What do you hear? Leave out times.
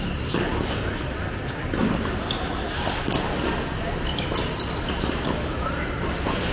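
Tennis balls struck by rackets and bouncing during a doubles rally: a few sharp, separate hits.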